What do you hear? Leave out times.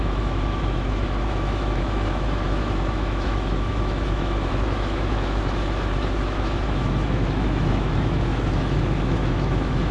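Peterbilt semi truck's diesel engine running steadily, powering the pump that unloads cold, thick oil from the tanker trailer.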